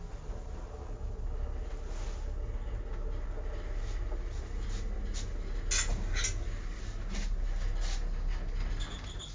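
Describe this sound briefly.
Electric passenger lift cab travelling in its shaft: a steady low rumble with a few clicks and knocks.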